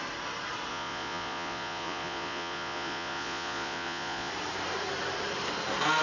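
A steady mechanical drone runs inside the motorhome's cabin. Near the end, a short, loud pitched sound cuts through it.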